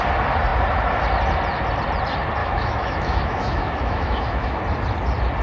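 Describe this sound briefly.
A limited express train's rumble on the rails fades steadily as it recedes from the station, while many short, high chirps of small birds sound over it.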